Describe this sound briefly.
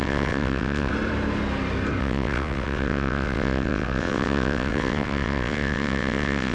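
Can-Am Renegade ATV's Rotax V-twin engine running under way on a trail, its revs rising and falling again and again as the throttle is worked.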